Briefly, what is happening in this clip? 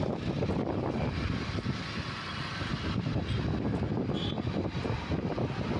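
Road and traffic noise heard from a moving vehicle.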